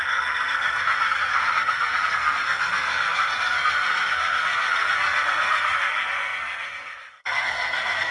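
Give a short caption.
HO scale model steam locomotive and train running along layout track: a steady rushing, rattling noise of wheels on rails.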